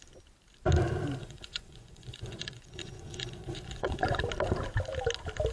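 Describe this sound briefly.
Underwater ambience picked up by a diving camera: irregular crackling and clicking.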